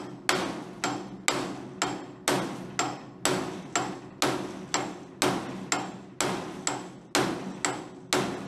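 Hammer striking a steel punch about twice a second, each blow with a short metallic ring, driving a seized bolt out of a sprocket hub; the bolt has broken loose and is moving out under the blows.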